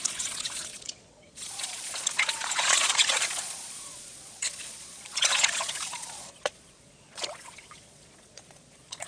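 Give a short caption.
Water poured from a bucket over bitter gourds in a tub.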